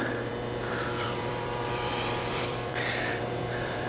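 Steady low electrical hum in a quiet room, with faint soft rolling and scuffing from the wheeled ADAS calibration frame as it is pushed forward on its casters, and a small tick about three seconds in.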